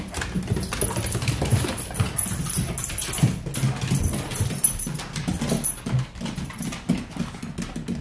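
Excited Shih Tzus waiting for their food: dog noises with many quick clicks of claws on a hardwood floor, dying down near the end.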